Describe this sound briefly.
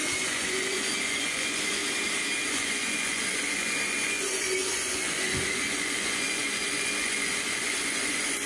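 Stainless-steel canister spray-extraction vacuum running steadily, a high whine over a loud rush of air, as its upholstery nozzle sucks water out of a flood-soaked car seat cushion. The whine dips slightly in pitch a few times.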